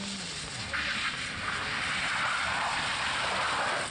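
Rally car coming through on a wet stage road: its engine running under a loud, steady hiss of tyres through standing water. The hiss cuts off sharply about four seconds in.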